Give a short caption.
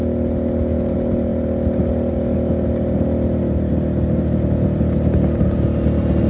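Motorcycle engine and exhaust running under way as the bike is ridden.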